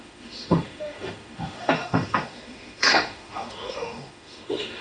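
Scattered hard knocks and clatter of kitchen utensils: three quick ones about two seconds in, a louder knock about three seconds in and a softer one near the end.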